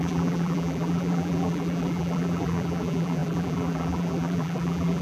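Steady low hum with a faint hiss underneath: constant background room noise, unchanging throughout.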